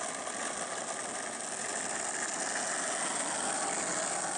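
Skateboard wheels rolling down a rough asphalt street: a steady gritty rumble that grows a little louder as the board picks up speed.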